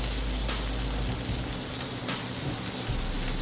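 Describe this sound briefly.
Stuffed chicken searing in a hot sauté pan over a gas burner, sizzling steadily.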